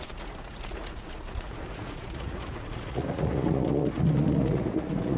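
Distant thunder rumbling for about two and a half seconds, starting about halfway through, over a steady background hiss.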